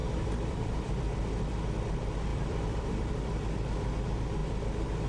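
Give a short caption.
Steady engine and road rumble of a moving car, heard from inside the cabin, with a heavy low end and no sudden events.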